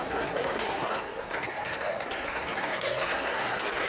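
Stand-up comedy audience laughing and applauding: many hands clapping under a mass of laughing voices, steady throughout.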